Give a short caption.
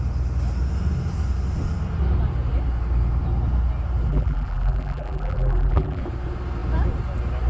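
Boat engine running with a steady low rumble, with wind and water noise on the microphone.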